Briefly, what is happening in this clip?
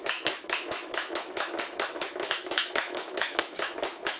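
Small wooden ball knocked rapidly back and forth by a taped hockey stick blade on a stickhandling skill pad.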